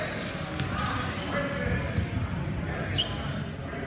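Longsword fencers' footwork thudding on a hardwood gym floor, with the echoing chatter of a crowd in a large hall and a single short, high shoe squeak a little past three seconds in.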